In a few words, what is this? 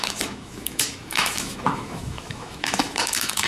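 plastic film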